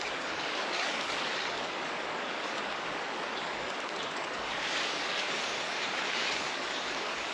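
Steady rushing of wind through a conifer forest, swelling and easing gently every second or two.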